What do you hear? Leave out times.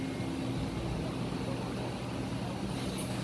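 MAN A22 single-deck diesel bus running at an interchange, with a steady low engine hum.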